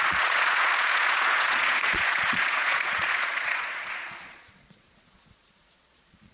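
Audience applauding, dying away about four and a half seconds in, then a few faint knocks.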